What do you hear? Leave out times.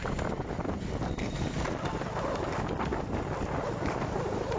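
Wind buffeting the microphone on a moving motorcycle, with the bike's engine running underneath.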